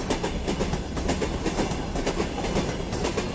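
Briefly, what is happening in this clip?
Freight train of four-axle open gondola wagons rolling past: a steady rumble of steel wheels on rail with a fast clickety-clack as the bogies cross the rail joints.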